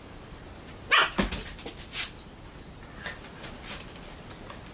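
A small dog barks once, a sharp yap about a second in, with a few fainter yips right after.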